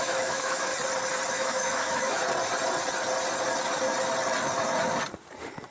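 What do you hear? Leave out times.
Hand ice auger drilling into river ice.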